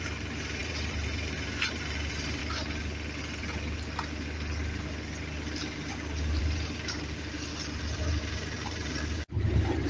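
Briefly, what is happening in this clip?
Steady low drone of an idling boat engine, even in level throughout.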